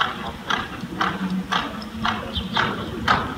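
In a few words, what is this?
horse hooves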